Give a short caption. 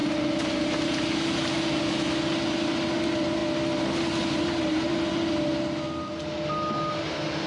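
Hyundai HX210AL excavator's diesel engine running steadily.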